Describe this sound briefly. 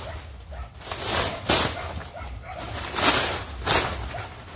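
Undergrowth and dry banana leaves being pushed through and brushed, heard as about ten sharp, crisp rustles and snaps, irregularly spaced.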